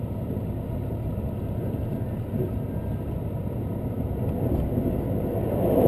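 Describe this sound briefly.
Interior sound of a diesel express train running: a steady low engine drone with the wheels rumbling on the rails.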